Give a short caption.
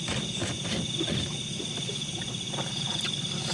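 Insects chirring steadily, a high continuous chorus that swells in a slow regular pulse. Scattered light clicks and knocks run through it.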